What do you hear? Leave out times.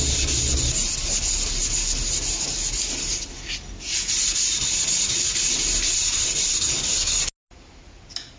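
Fine-grit sandpaper rubbed by hand over a steel knife blade in quick back-and-forth strokes: a steady scratchy hiss.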